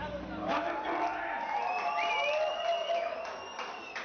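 A live metal band's final chord ends about a second in, and the crowd cheers and shouts, loud and wavering.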